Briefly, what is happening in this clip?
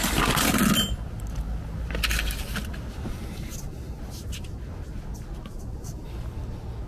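Handling of a steel hitch pin lock and receiver shackle mount.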